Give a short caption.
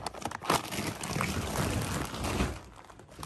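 Plastic vacuum storage bags packed with clothes and bedding crinkling and rustling as hands rummage through them.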